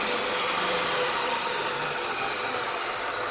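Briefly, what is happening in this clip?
Abrasive chop saw cutting metal.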